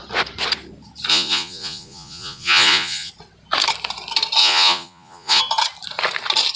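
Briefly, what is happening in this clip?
Steel tongs digging through loose, dry casting sand in a metal bucket to pull out a bronze lost-foam casting: irregular scraping and crunching of sand, with sharp metal clinks.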